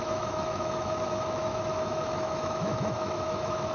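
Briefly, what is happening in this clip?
GE Discovery NM/CT 670 Pro SPECT/CT scanner running with a steady mechanical hum.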